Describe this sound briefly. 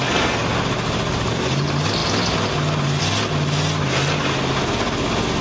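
Engine of a 1959 Chevrolet Viking tow truck running under load as the truck pushes a steel shipping container across gravel, its engine speed rising and falling.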